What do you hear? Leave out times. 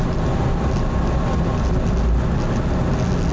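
A car driving along a road: a loud, steady low rumble of engine and tyre noise.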